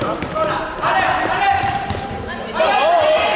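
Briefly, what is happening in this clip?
Futsal ball thudding on the sports-hall court floor as it is dribbled and kicked, under shouts and calls from the players and spectators, echoing in the hall.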